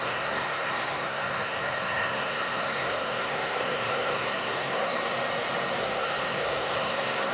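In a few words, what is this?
hair dryer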